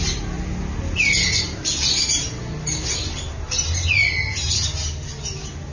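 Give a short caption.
White-rumped shamas calling in an aviary.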